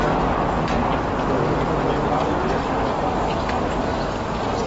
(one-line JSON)
{"title": "Berlin: Vermessungspunkt Friedelstraße / Maybachufer - Klangvermessung Kreuzkölln ::: 24.06.2010 ::: 01:35", "date": "2010-06-24 01:35:00", "latitude": "52.49", "longitude": "13.43", "altitude": "39", "timezone": "Europe/Berlin"}